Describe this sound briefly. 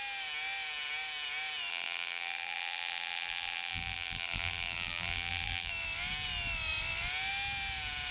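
An angle grinder with a sanding disc runs against an aluminium drill housing, its whine wavering up and down as the load changes.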